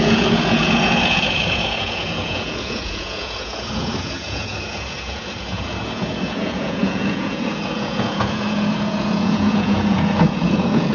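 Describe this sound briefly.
Vintage Fleischmann 1306 HO-scale shunter running on the layout track: its small DC motor and gearing hum steadily, with the wheels running on the rails. The sound swells and fades in loudness as the locomotive circles the track, running well again after a cleaning and overhaul.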